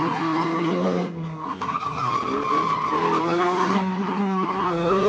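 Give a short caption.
Nissan Silvia S14's SR20 four-cylinder engine, heard from inside the cabin, held at high revs through drifts, the revs dipping and climbing back several times, with the tyres sliding.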